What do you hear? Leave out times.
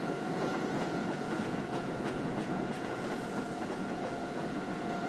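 Japanese level-crossing alarm ringing steadily as a Keisei Line electric train rumbles over the crossing.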